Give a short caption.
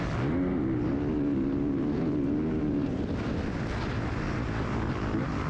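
Racing enduro motorcycle engine heard from a camera mounted on the bike, revving hard and dropping again and again as the rider works the throttle and gears.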